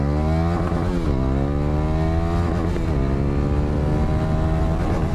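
KTM Duke 390's single-cylinder engine under hard acceleration, its pitch climbing in each gear. It drops back at upshifts about a second in and about three seconds in, then climbs more slowly, with another shift near the end.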